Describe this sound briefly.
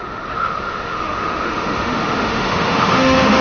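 Electric locomotive hauling a freight train of tank wagons past at speed.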